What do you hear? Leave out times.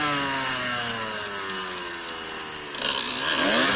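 Dirt bike engine on the move, revving up and easing off in turn.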